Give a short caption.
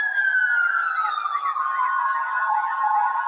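Siren.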